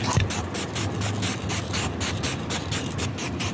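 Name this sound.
spray can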